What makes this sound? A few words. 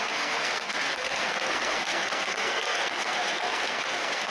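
applause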